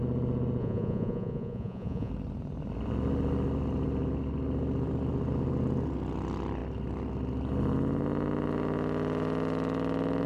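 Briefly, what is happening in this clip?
Dodge Durango's engine through an aftermarket Magnaflow exhaust, pulling away and accelerating. The exhaust note climbs in pitch and falls back at each of several upshifts.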